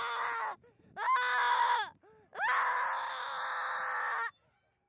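A child's voice giving three long, high, loud held cries, the last the longest, breaking off sharply near the end.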